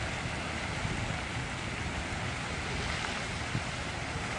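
Fountain water jets spraying and splashing back into the pool: a steady, even rush of falling water.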